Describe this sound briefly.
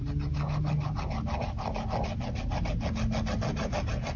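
Cotton swab scrubbing the surface of an oil painting on canvas: a faint, continuous rubbing scratch in quick, even back-and-forth strokes as diluted painting soap lifts smoke discoloration.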